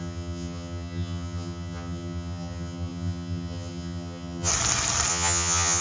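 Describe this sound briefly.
Cornstarch-coated crappie fillets frying in oil in a frying pan, a steady sizzle.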